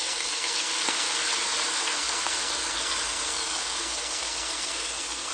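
Whole milkfish sizzling steadily in hot oil in a wok, just after being laid in.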